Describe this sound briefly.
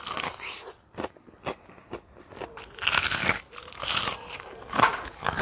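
Biting into and chewing a crispy deep-fried, flour-breaded chicken fillet bite: repeated crunches of the fried breading.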